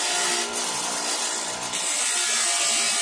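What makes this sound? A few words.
bench grinder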